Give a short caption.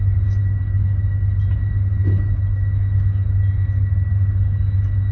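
A steady low mechanical rumble, like a machine running, unchanged throughout, with a faint steady high whine above it.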